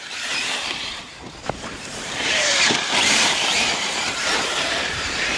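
Radio-controlled rally car tearing across loose dirt, a steady rushing hiss of tyres and spraying grit, with a sharp tick about one and a half seconds in.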